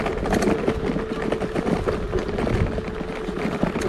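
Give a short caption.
Kugoo G2 Pro electric scooter riding over rough ground: a steady motor whine with irregular knocks and rattles from the frame and wheels over the bumps.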